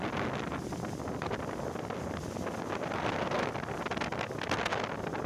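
Strong storm wind buffeting the microphone in a steady rumble, with surf washing on the beach underneath.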